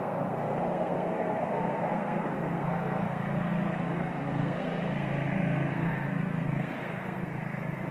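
A motor vehicle's engine running with a steady low hum, which grows louder around the middle and drops back about six and a half seconds in, like a vehicle passing.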